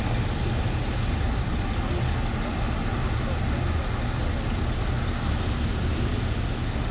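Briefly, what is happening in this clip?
Scania city bus heard from outside its flank: a steady low engine and road rumble.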